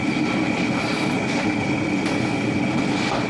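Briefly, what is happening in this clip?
Covered pan of fish in vinegar and water boiling on a stovetop burner, a steady low bubbling rumble.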